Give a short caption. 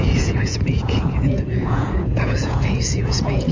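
Soft, breathy whispering close to the microphone.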